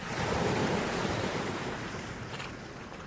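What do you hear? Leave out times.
Sea waves breaking on a shore.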